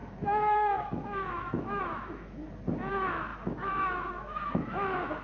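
A voice crying out in a rapid series of high, wailing cries, each under a second long and often falling in pitch at its end.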